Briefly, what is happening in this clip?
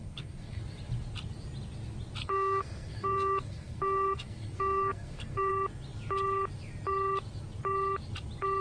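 Mobile phone keypad tones as a number is dialled: three short beeps, a pause.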